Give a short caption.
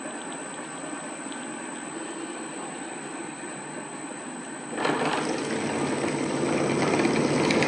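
Vintage 1950s pillar drill running on a VFD.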